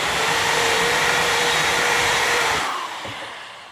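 Cordless drill running at speed with its bit in a ceiling hole, enlarging it, a steady motor whine over the drilling noise. About three seconds in the trigger is released and the drill winds down.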